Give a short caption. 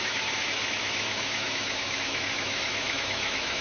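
Band sawmill running steadily while its blade cuts lengthwise through a large teak log.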